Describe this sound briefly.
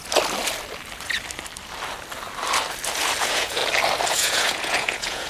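Shallow river water splashing and sloshing around a hand as a caught Eastern cod is let go and swims off.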